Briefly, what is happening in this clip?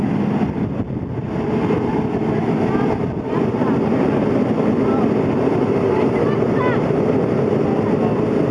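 School bus engine running at idle, a steady drone with a constant hum.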